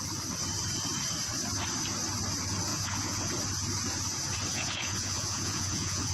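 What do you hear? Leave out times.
Steady high-pitched chorus of insects.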